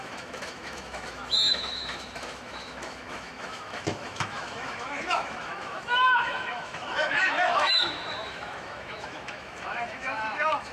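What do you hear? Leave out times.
Outdoor football match.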